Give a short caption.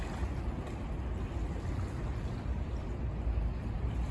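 Wind buffeting the microphone: a steady, uneven low rumble with a faint hiss above it, over open harbourside ambience.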